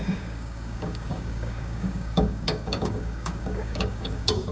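Scattered small metallic clicks and taps of washers and nuts being handled on a fuel pump's mounting bolts under a car, about half a dozen over a few seconds. A steady low hum runs beneath.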